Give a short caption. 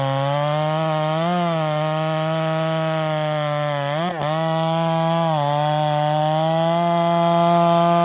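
Husqvarna chainsaw with a hand-filed square-ground chain cutting through a stump under load, its engine pitch wavering as the chain bites.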